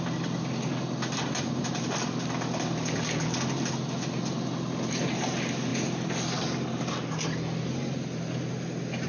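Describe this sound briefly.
Backhoe loader's diesel engine running steadily, with scattered knocks and clatter as it tears down a timber-and-tin-roofed house.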